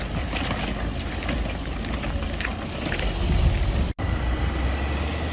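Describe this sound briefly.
Low, steady rumble of an ÖBB electric multiple unit standing at the platform, with faint scattered clicks.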